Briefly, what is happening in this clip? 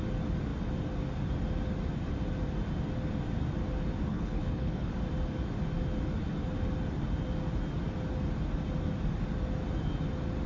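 Widebody airliner cabin noise in flight: a steady low rumble of engines and rushing air, with a faint steady hum above it.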